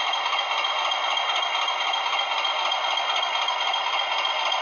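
The engine sound of a Bachmann Class 20 model's DCC sound decoder: the Class 20's English Electric diesel running steadily, with an even, fast pulsing clatter. It comes out thin and tinny through the model's small speaker, with no deep bass.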